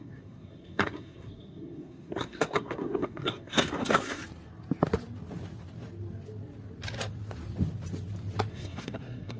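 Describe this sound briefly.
Small plastic parts of a toy coin bank being handled: the gearbox casing, nylon gears and outer housing give scattered light clicks and taps, with a few short scraping rustles between them.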